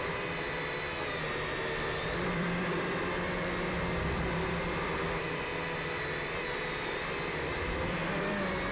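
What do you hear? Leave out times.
Motors and propellers of a small radio-controlled aircraft heard from the camera it carries: a loud, steady whine made of several pitches that waver slightly as it flies.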